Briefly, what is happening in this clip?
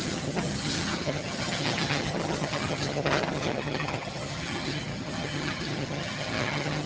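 Freight train of container and flat wagons rolling past close by: a steady, loud rumble of steel wheels on rail, with occasional sharp clanks.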